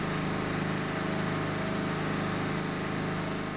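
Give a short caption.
Portable air compressors carried aboard a dead E331 series EMU, running steadily with an engine-like drone.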